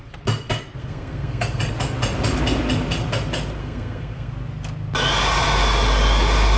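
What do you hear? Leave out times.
Sharp, irregular clicks and knocks as a refrigerator evaporator coil is handled and pushed into place in a freezer compartment.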